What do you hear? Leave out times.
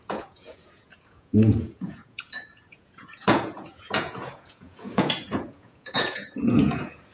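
Eating by hand at a table: scattered sharp clicks and wet smacks from chewing, lips and fingers, and serving spoons tapping ceramic bowls.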